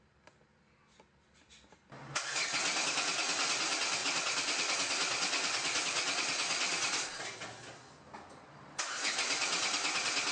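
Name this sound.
engine starter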